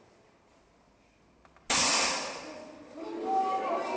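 A single target rifle shot about two seconds in: one sharp, loud crack whose echo fades over about a second. Children's voices then rise in reaction.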